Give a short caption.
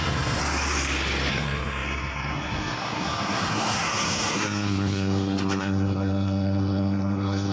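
Coach bus passing close on a highway: diesel engine hum and tyre noise.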